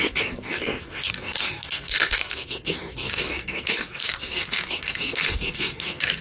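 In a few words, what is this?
spray can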